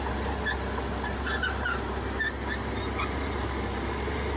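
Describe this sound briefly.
Heavy diesel construction machinery running steadily under load, with a strong low rumble.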